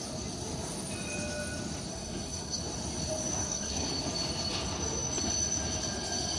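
E-class tram's steel wheels squealing as it rounds a tight curve in the track. The thin, high squeal grows louder over the last few seconds as the tram comes closer, over a low rumble.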